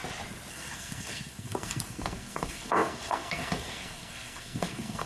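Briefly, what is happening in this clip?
Ground meat sizzling in a frying pan as it browns, stirred with a wooden spoon. Irregular sharp knocks and taps sound over it.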